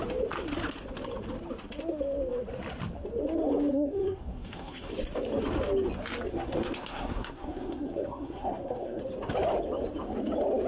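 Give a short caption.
Several domestic pigeons cooing continuously in low, rolling warbles, with sharp wing flaps now and then.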